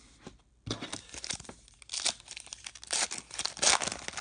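Foil wrapper of a Topps Star Wars trading-card hobby pack being torn open and crinkled. A quiet first second gives way to a dense run of sharp crackles, loudest near the end.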